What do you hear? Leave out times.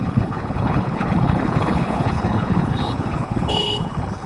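Steady wind and engine noise from a motorcycle on the move.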